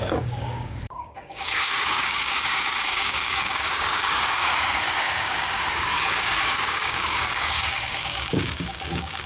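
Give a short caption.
Hopper batter sizzling in a hot hopper pan (appachatti) over a wood fire.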